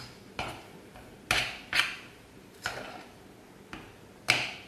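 A utensil knocking and scraping against the side of a stainless steel pot while yam bean mash and tapioca starch are mixed into a dough. About seven sharp, irregular knocks, the loudest one near the end.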